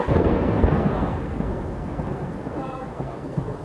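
A rumble of thunder breaks in about a third of a second in, loudest in the first second and slowly fading, over heavy rain falling onto flooded pavement.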